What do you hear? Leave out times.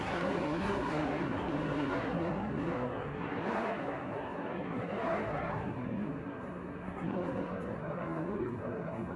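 Fighter jet in a flying display, its engines at high power: a loud, continuous rush of jet noise that swells and eases as the aircraft passes and turns.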